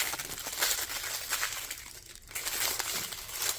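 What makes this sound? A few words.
packaging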